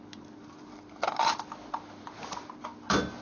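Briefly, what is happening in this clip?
Eggshell being pulled apart and the egg dropped into a small stainless-steel egg separator, with light metal clinks of the separator against the steel cup beneath it as the white drains from the yolk. A scatter of clicks and clinks.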